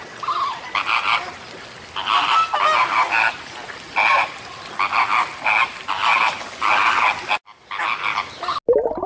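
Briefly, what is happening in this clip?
Flamingo honking.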